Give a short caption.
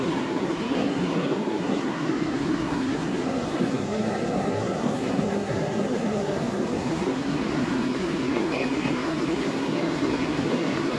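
Water rushing through a raised canal sluice gate in a steady, loud torrent.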